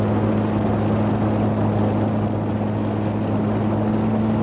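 Outboard motor of an inflatable boat running at a constant cruising speed, a steady unchanging drone heard from on board.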